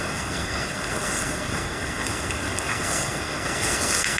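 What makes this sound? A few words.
clicker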